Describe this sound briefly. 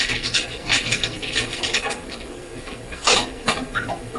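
A pet conure nibbling food held in its foot.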